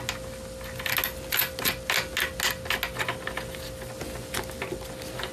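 Light clicks and small metallic taps of a lock nut being threaded on by hand, bunched between about one and two and a half seconds in.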